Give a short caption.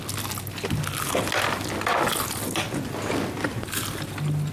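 Crunchy bites into crispy McDonald's extra-spicy fried chicken and chewing.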